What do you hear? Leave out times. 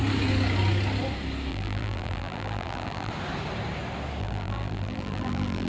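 Road traffic on a city street.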